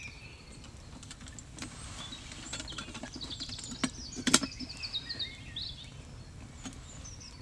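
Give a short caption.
Outdoor ambience: small birds chirping on and off over a low, steady wind-like noise. A few sharp snaps or knocks stand out.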